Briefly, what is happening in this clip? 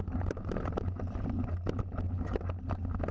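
Mountain bike ridden fast down a dirt singletrack: a constant low rumble from tyres and frame over the ground, dotted with many small rattles and knocks from the bumps.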